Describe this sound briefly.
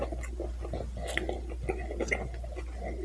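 A person chewing a mouthful of burger close to the microphone: soft, wet mouth sounds with many small clicks.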